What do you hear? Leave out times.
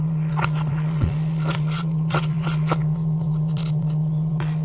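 A steady low hum, with scattered small clicks and crackles from a soft plastic squeeze tube being pressed and kneaded to force out the last of its liquid.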